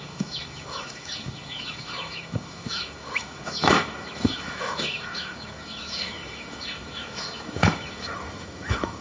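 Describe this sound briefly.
Foam training sabres striking in sparring.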